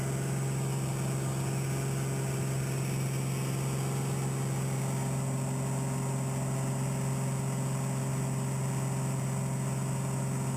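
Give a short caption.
1955 Cessna 180's 275 hp P. Ponk-modified Continental O-470-50 engine and 86-inch three-bladed propeller running at takeoff and climb power, a loud steady drone heard from inside the cabin as the floatplane, at full gross weight, climbs away from the lake.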